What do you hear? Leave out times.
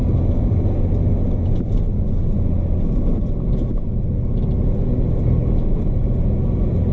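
Log truck's diesel engine running steadily under way, heard inside the cab as a loud, even low drone.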